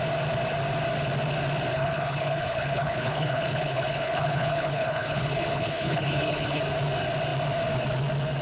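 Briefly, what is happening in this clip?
Home-built off-road buggy's engine running steadily as it drives along a gravel road, over a constant noise of wind and road.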